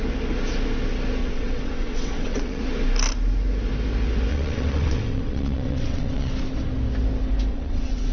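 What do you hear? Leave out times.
Irisbus Cityclass city bus with its Cursor natural-gas engine, heard from the driver's seat while driving: a steady low rumble with a constant engine tone.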